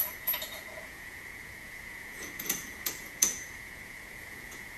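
Light metallic clicks and clinks of a drill bit being changed in a Delta drill press chuck: two clicks near the start and three more around the middle, over a faint steady high whine.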